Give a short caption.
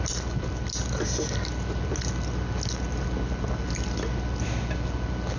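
Close-miked eating: a person chewing and biting food.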